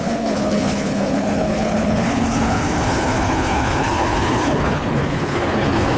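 An FPV racing quadcopter's brushless motors whine, their pitch following the throttle, over a low rushing noise. The pitch climbs slowly to about four seconds in, drops sharply near five seconds, then rises again near the end.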